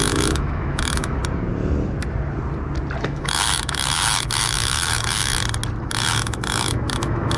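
Baitcasting reel being cranked in short spells, a clicking, gear-driven whir each time, while a hooked fish is reeled in.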